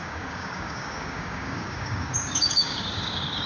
Soundscapes > Nature
Forest ambience 04
Stereo recording of forest with birds and cars in the background.
Bird, Birds, Birdsong, Day, Environment, Field-recording, Forest, Nature, Park, Peaceful, Traffic, Trees, Wind